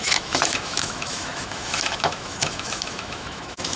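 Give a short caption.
Orange origami paper being folded and creased by hand: irregular crinkling and crackling as the sheet is pressed and tucked, coming in clusters with quieter pauses between them.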